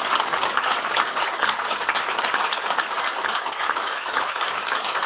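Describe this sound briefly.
Audience applauding.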